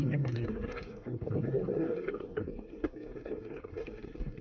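Muffled underwater sound of a swimming pool, picked up by a submerged camera: a steady low water rumble with scattered clicks and gurgles. A low hum slides down in pitch at the very start.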